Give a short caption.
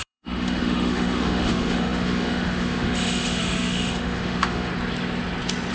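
Road bike rolling along a paved trail: a steady rush of wind on the handlebar camera's microphone with a low tyre hum on the pavement.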